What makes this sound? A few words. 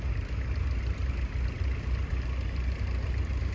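tractor engine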